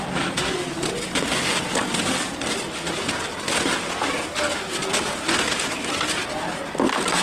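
Lumps of dry red dirt crunching and crumbling as they are squeezed by hand, with crumbs and powder pattering into a metal tub, and one loud crunch about six and a half seconds in.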